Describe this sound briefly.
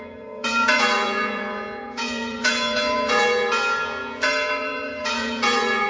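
Three bronze church bells cast by Cavadini of Verona, swung full circle in the Veronese style and ringing together in a continuous festive peal calling to Mass.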